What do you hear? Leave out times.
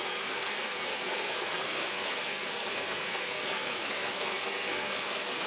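Pellet cooler running: a vibrating screen shaking pellets across its mesh and out the chute, with the blower fan going. A steady, loud mechanical rattle with a high whine over it.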